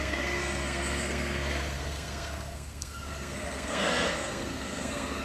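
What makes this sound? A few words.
RC boat motor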